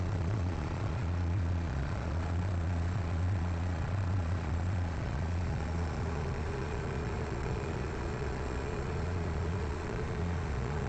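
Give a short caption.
Motorboat engine running steadily under way, heard from inside the boat's wooden cabin as a loud, constant low drone.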